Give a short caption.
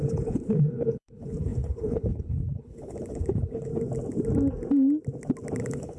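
Underwater sound among a pod of spinner dolphins: a steady rush of water noise with the dolphins' scattered clicks and short calls.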